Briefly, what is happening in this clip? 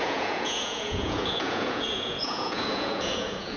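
Squash rally: the ball is struck by rackets and smacks off the court walls in sharp, echoing hits, with players' shoes squeaking on the court floor in short high squeals.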